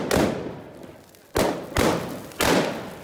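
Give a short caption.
Firecrackers exploding in a bonfire.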